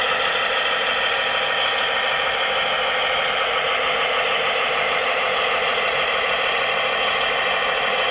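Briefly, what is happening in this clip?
HO-scale Piko model diesel shunter running slowly along the track while hauling a covered wagon.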